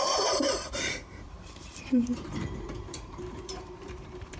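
A pet rat climbing a white wire cage and grabbing at a brush poked through the bars: a burst of rattling on the wire in the first second, then faint scattered ticks on the bars.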